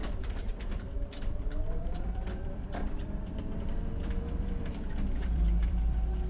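Autosan M12LF CNG city bus heard from the driver's cab while driving through a turn. The engine runs with a steady low rumble, a whine slowly rises and falls in pitch, and frequent small rattles and clicks sound from the cab fittings.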